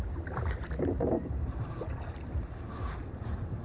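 Wooden paddle stroking through the water beside a small canoe, with a louder splash about a second in, over steady wind rumble on the microphone.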